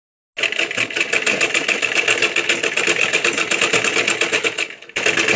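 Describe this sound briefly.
A domestic sewing machine stitching at a steady, fast rate, a rapid even rhythm of needle strokes.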